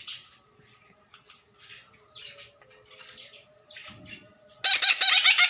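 Parrots chirping faintly on and off, then about a second of loud, rapid, harsh calls near the end.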